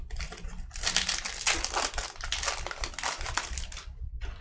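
Foil wrapper of a Topps Series 2 jumbo baseball card pack being torn open and crinkled by hand. There is a short crackle at the start, then a dense run of crinkling from about a second in until near the end.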